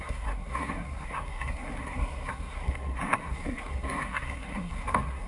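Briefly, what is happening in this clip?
Water rushing and splashing along the hull of a Weta trimaran under sail, over a low rumble of wind on the microphone.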